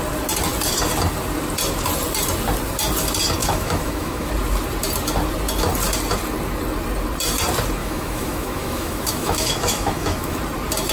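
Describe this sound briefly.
Perforated steel ladle stirring chopped tomatoes, soya chunks and potato in a stainless steel pot, scraping and clinking against the pot's sides.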